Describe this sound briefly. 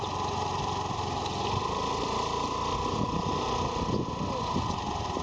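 A two-wheeler's small engine running while riding along a rough dirt track, with heavy wind buffeting the microphone.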